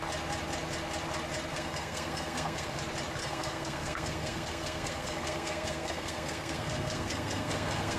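An engine idling steadily, with a fast, even ticking.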